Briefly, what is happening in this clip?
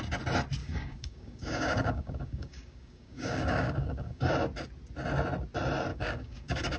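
Sharpie fine-point marker drawing on paper: a run of short scratchy strokes with brief pauses between them, as lines are drawn and small areas are filled in.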